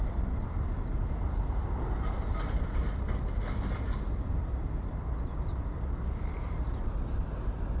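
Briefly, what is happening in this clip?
Steady low outdoor rumble that wavers in loudness, with faint high bird chirps scattered over it.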